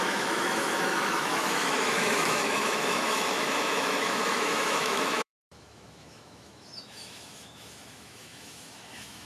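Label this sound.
torch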